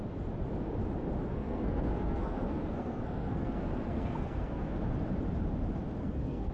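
Steady wind noise on the microphone over choppy sea water around a fishing kayak, a constant low rumbling hiss.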